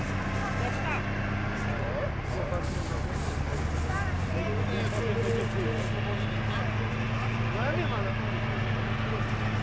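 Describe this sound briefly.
Engine of a Volvo BV 202 tracked over-snow carrier running under load as it wades through deep mud and water.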